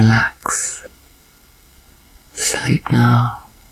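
Only a quiet spoken voice: two short phrases, one at the start and one about three seconds in, with near silence between.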